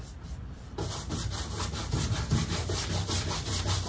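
Paintbrush scrubbing black acrylic gesso onto a stretched canvas in quick, repeated strokes, growing louder about a second in.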